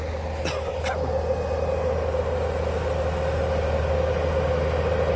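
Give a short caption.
Tractor pulling a Väderstad seed drill through the field passes close by: a steady engine drone with the drill working the soil.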